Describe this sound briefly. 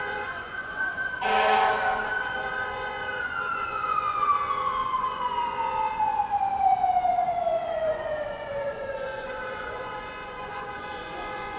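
Emergency vehicle siren wailing: a long held tone.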